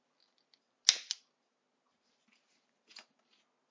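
Sharp clacks of small metal tools handled on a workbench: a loud double clack about a second in, then a softer pair of clicks about three seconds in.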